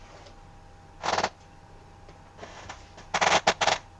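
Cardstock sheets being handled: a short papery rustle a little over a second in, a faint one near three seconds, then a louder cluster of three quick rustles near the end as the card is lifted and folded.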